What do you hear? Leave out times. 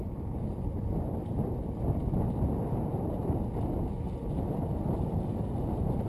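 Wind rushing over a handlebar-mounted microphone, with bicycle tyres rolling on the trail, as the bike rides along.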